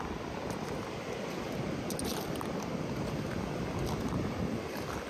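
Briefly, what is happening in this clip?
Caspian Sea surf breaking and washing up a flat sandy beach, a steady rushing noise with short hissy splashes scattered through it. Wind buffets the microphone.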